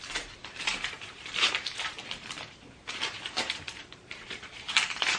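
Plastic wrapping crinkling and rustling as it is pulled off a Disney pin by hand, in quick irregular crackles.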